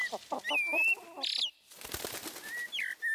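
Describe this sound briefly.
A run of animal-like calls.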